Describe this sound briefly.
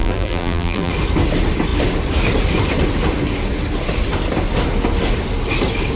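Passenger coaches rolling past and slowing: a steady rumble with wheels clicking over rail joints that gradually fades.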